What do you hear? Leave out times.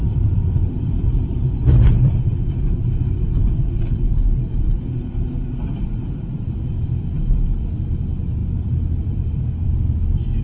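Steady low road and engine rumble inside a moving car, picked up by a dashcam.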